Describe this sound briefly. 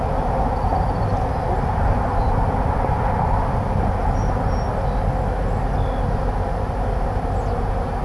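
Honey bees buzzing around an open hive: a steady, dense drone over a low rumble.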